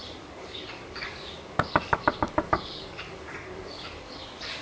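Rapid knocking on a door: seven quick raps in about a second, around one and a half seconds in. Faint birdsong chirps throughout.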